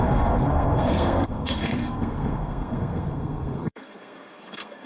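Metal spoon clinking and scraping against a ceramic bowl, with a short run of sharp clinks about one and a half seconds in, over a low steady background rumble. The sound drops off suddenly, and is followed by a few soft computer keyboard clicks.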